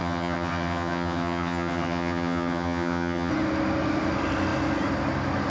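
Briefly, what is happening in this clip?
Open-air soccer match sound through a camcorder microphone: a steady low hum and noise, with distant shouts from players and spectators.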